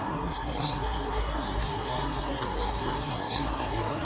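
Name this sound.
magpie-robin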